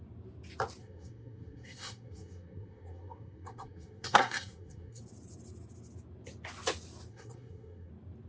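Short scrapes and taps of a paintbrush working on a canvas textured with straw, and on a paper-plate palette: four or five brief ones, the loudest about halfway through. A low steady hum lies under them.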